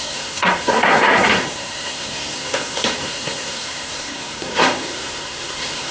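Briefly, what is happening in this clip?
Rump steaks searing on the hot grate of a Weber gas grill: a steady sizzle.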